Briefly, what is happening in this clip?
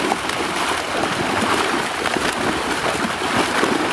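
Water splashing and churning as a mass of large fish thrash inside a net that men are closing in shallow pond water: a continuous wash of splashing with many quick slaps of fish hitting the surface.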